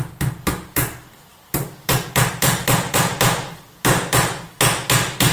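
Hammer blows on a door, about four half a second in three quick runs with short pauses between, each blow ringing briefly.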